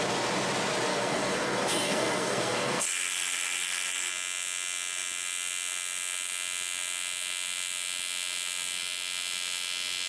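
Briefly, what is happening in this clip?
A steady rushing noise.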